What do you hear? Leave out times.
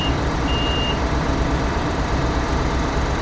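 Heavy diesel engines of a Claas Jaguar 870 forage harvester and a Hyundai tracked excavator running hard as they pull the bogged harvester out of soft mud.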